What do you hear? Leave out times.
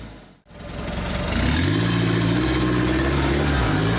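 Nissan Patrol 4x4's engine revving hard and easing off over and over as it works the truck up out of a muddy rut.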